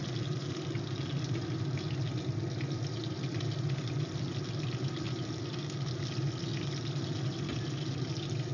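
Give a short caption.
Battered shrimp frying in hot oil in a wok, a steady crackling sizzle, with a steady low hum underneath.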